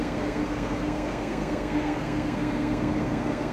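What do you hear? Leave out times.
A diesel train running, with a steady engine hum over broad rumble.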